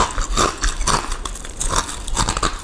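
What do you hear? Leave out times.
Close-miked crunching and chewing of Balaji potato chips, bite after bite.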